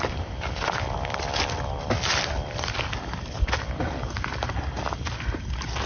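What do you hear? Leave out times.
Footsteps on dry leaf litter and twigs along a forest trail.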